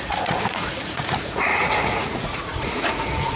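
A bird calling faintly in the background, with a few light clicks and knocks.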